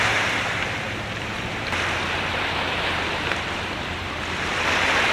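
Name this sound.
waves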